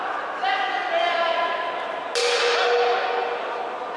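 Men's loud shouts echoing in a large sports hall during an amateur boxing clinch. The loudest shout starts sharply about two and a half seconds in and is held for about a second.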